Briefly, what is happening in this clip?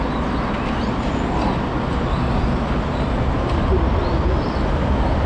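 Electric RC cars running on a track, their faint motor whines rising and falling over a steady rumble of outdoor noise.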